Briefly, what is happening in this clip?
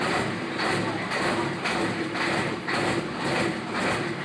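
Ford 7.3-litre IDI turbo diesel V8 of a 1994 F-250 idling just after a cold start, its block heater having been plugged in for hours.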